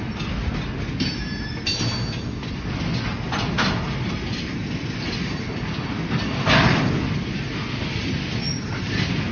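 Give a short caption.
Freight rail cars rolling along the track with a steady low rumble, broken by a few sharp metallic clanks from the wheels and couplings.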